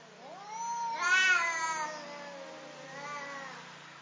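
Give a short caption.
Two domestic cats yowling at each other in a face-to-face standoff, the drawn-out threat caterwauls of a cat fight about to break out.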